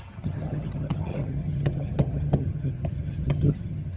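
A football being struck repeatedly: sharp thuds about three times a second.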